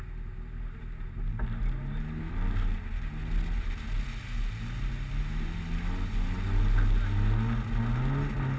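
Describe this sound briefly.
Nissan 200SX engine running under load, revving up and easing off again and again, its pitch rising and falling in repeated swells as the car is driven on snow.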